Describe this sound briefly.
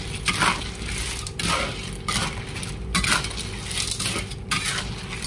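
A spatula stirs sea snails in their shells through boiling broth in a large wok.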